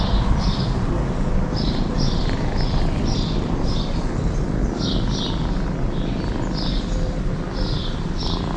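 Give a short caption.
A small bird chirping over and over, high short chirps in quick pairs and threes, over a steady low rumble.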